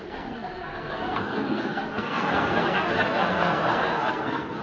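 Studio audience laughing, a long crowd laugh that swells to its loudest around the middle and eases off near the end.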